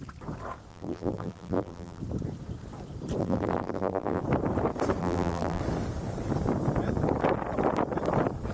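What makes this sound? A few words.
wind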